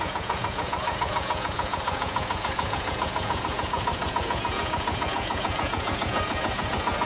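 Vintage tractor engine running at low revs as it drives past close by, a rapid, even beat that grows slightly louder.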